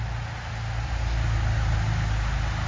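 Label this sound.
car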